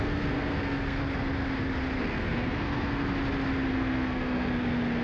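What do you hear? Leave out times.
Aprilia Tuono 1100's V4 engine pulling along at road speed.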